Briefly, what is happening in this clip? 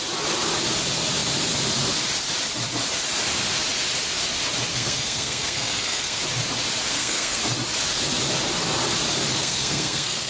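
High-pressure washer jet spraying water onto a car's bonnet, rinsing off the wax shampoo after the hand wash: a steady, loud hiss of the jet and the water striking the paint.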